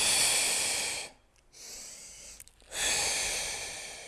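A man breathing hard while doing a 45-degree back extension: two long, loud breaths about two seconds apart, each lasting more than a second.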